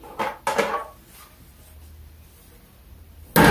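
Hard plastic housing of a Roomba self-emptying base being handled: a few light knocks in the first second, then one loud, sharp thunk near the end as it is set down on the table.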